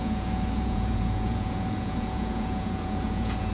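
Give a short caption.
Keihan 800 series subway train standing at an underground platform: a steady low hum from the train with a thin steady whine.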